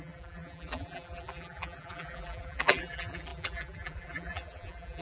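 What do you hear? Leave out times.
Irregular sharp metallic clicks and clinks as a screwdriver and fingers work a rear drum brake shoe's hold-down pin and spring loose on a Nissan Sentra.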